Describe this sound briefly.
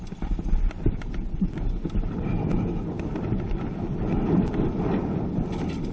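Mountain bike riding fast down a dirt trail: a steady rumble of tyres on dirt and buffeting.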